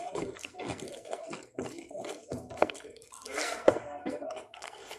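Wet mouth and hand sounds of eating rice and rajma by hand: fingers mixing food on a plate and chewing with moist smacks and clicks. The loudest is a slurping burst with a sharp smack a little under four seconds in.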